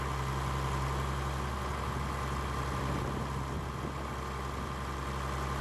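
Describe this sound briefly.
Tractor engine running steadily to power a hydraulic percussion post driver.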